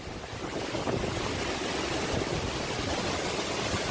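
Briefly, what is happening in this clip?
Heavy tropical-storm rain pouring down in a steady, dense hiss.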